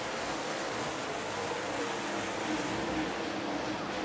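A pack of UMP Modified dirt-track race cars running at speed, their engines blending into one steady, even noise.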